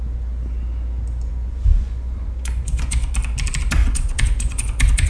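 Typing on a computer keyboard: a quick run of keystrokes starting about two seconds in and lasting about three seconds, after a single low thump, over a low steady hum.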